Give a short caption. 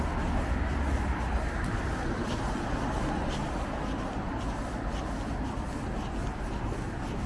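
Road traffic on a city street.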